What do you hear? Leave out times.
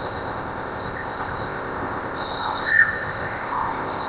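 Steady high-pitched chorus of insects, with a fainter call just below it pulsing in short, even beats. A few faint short chirps come through now and then.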